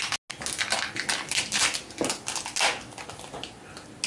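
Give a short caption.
Plastic candy wrapper crinkling in irregular crackles as a small individually wrapped Krabby Patty gummy is unwrapped by hand.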